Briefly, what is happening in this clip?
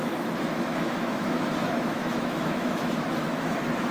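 Montreal Metro Azur (MPM-10) rubber-tyred subway train running at speed through the tunnel, heard from inside the car: a steady, loud rumble of the running gear with a low hum beneath it.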